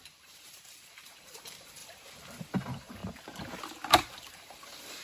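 Plastic bucket being dipped into a shallow spring pool and filled, with water sloshing and gurgling into it from about two and a half seconds in. A single sharp knock comes near four seconds in.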